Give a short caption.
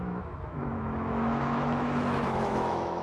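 A car engine running as it passes by.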